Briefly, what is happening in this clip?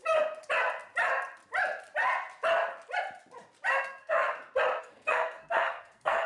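A dog barking.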